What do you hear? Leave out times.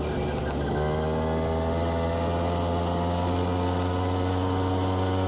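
Mini pocket bike's small two-stroke engine, running on a new carburetor.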